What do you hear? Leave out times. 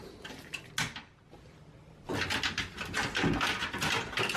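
Scattered clicks, taps and metal clanks as a Dell Precision T5500's steel chassis and front I/O panel are worked loose by hand and unscrewed.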